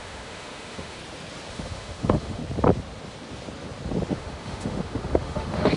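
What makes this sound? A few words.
ocean waves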